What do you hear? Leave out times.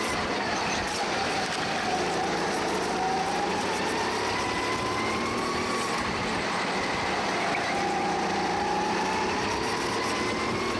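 Go-kart engine running hard, its pitch climbing as it accelerates and dropping as it slows for corners, over and over.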